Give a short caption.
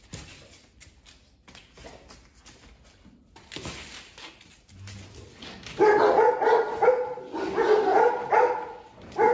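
Presa Canario giving clusters of short, high, yelping barks while jumping for a raw chicken frame held up out of reach.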